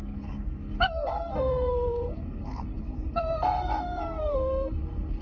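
Chihuahua howling in long drawn-out howls, three of them, each sliding down in pitch, over the steady low rumble of a car interior on the road.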